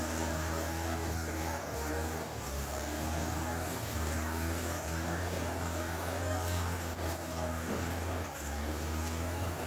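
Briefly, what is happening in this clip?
Mahindra Arjun 605 tractor's four-cylinder diesel engine labouring as it pulls a heavily loaded sugarcane trailer across soft field ground. A steady low drone runs under a pitch that rises and falls repeatedly as the revs change.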